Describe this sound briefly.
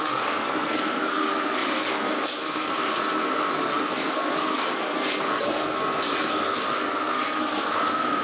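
Poultry processing line machinery running: a steady mechanical whine with constant clicking and rattling.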